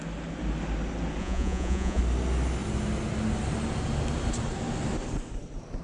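Lorry engine and tyres crossing a road bridge: a low rumble with traffic hiss that swells from about half a second in and drops away about five and a half seconds in.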